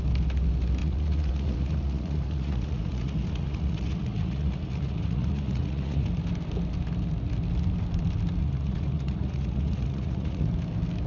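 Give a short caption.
Inside a moving car's cabin on a wet road: steady low engine and tyre rumble, with faint scattered ticks of rain on the windscreen.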